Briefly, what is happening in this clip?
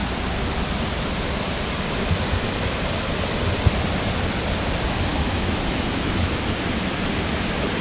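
Water cascading over a small dam, a steady rushing noise.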